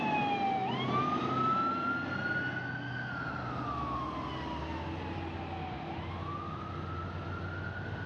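Emergency vehicle siren on a slow wail, its pitch sliding down over a few seconds and then sweeping back up, about two full cycles, over the low rumble of the vehicle's engine and road noise. It fades slightly toward the end.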